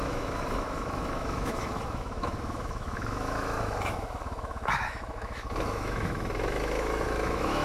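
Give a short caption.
Off-road motorcycle engine running while being ridden over a dirt and sand track, its pitch rising and falling a few times with the throttle.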